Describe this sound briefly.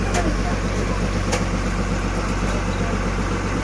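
Passenger ferry boat's engine running steadily under way, a deep continuous drone heard from inside the wheelhouse.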